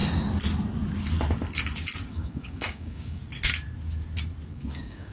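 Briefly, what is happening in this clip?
Thin steel brake-pad hardware clips being pressed onto a disc brake caliper bracket, giving a string of sharp, light metallic clicks at irregular intervals.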